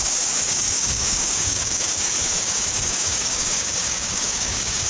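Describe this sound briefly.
Steady high-pitched drone of insects singing, holding level throughout, over a low rumble.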